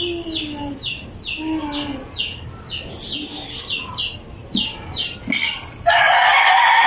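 Birds calling: a run of short, quick chirps, about two a second, then one loud call lasting about a second and a half near the end.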